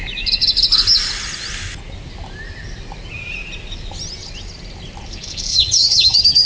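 Small songbirds chirping and trilling, with a string of rapid chirps near the end. A burst of hiss lasting about a second starts and stops abruptly about half a second in.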